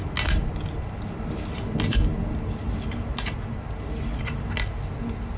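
Pokémon TCG Online code cards being handled and flicked through by hand: short, sharp card clicks and slides every second or so.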